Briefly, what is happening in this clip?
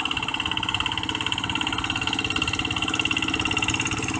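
Two-wheel walk-behind hand tractor's single-cylinder diesel engine running steadily under load as it plows a flooded rice paddy.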